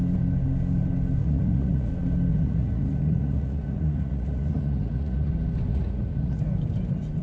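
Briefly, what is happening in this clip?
A car engine running at steady cruising speed, heard from inside the cabin with low road rumble.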